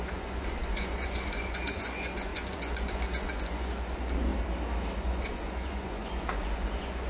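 A rapid run of sharp, high ticks, about six a second, lasting about three seconds from half a second in and starting again near the end, over a steady low hum.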